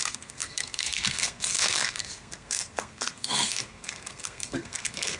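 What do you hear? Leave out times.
Plastic-wrapped stationery and paper being handled: crinkling and rustling in a string of short scratchy bursts.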